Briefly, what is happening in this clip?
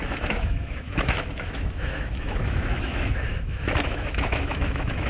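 Canyon Sender CFR downhill mountain bike riding fast down a dry dirt trail: a continuous rumble of knobby tyres on the ground, with wind buffeting the microphone and many sharp knocks and clatters as the bike hits bumps, roots and rocks.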